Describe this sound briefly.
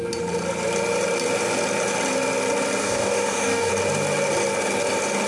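Stand mixer's motor running at low speed, turning a dough hook through a wet dough in a steel bowl.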